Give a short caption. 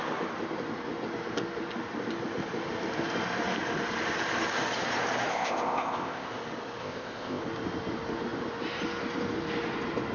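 Pacific National NR-class locomotives rolling slowly over curved siding track.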